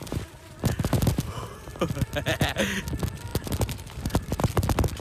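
Rapid, irregular knocking and rattling of an electric bike jolting over rocky ground, mixed with bumps on the handheld phone's microphone, starting about a second in.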